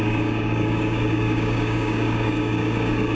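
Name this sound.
motorcycle engine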